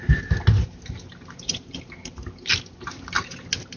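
A large kitchen knife cutting into the thick skin and flesh of a northern pike behind the head. It makes faint, irregular crunching and small clicks, with a few soft thumps in the first second.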